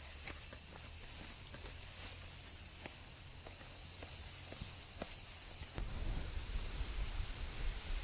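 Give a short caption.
A dense chorus of cicadas, a steady high-pitched hiss throughout.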